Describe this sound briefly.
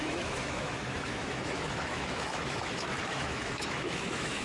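Legs wading through shallow water, a steady sloshing and splashing with small scattered splashes.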